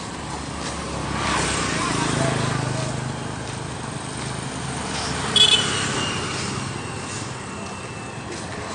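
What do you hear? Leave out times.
Road traffic and vehicle noise with people's voices, swelling and fading.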